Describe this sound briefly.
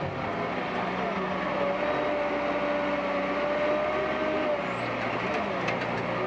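Case 580 backhoe loader's diesel engine running and changing speed as the machine works.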